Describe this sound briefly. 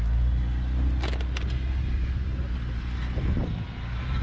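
Jeep Wrangler's engine labouring through soft sand dunes, revving up and down with a steady low rumble.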